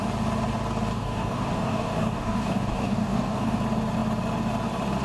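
Drill press motor running as a wood drill bit bores into a pine board, a steady hum with cutting noise over it; the hum changes pitch about four and a half seconds in.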